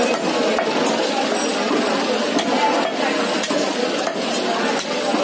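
A heavy butcher's knife knocks on a wooden log chopping block, giving roughly ten sharp, irregularly spaced knocks. Under them runs a steady background din.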